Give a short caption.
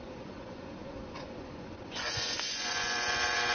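AC TIG welding arc on aluminum.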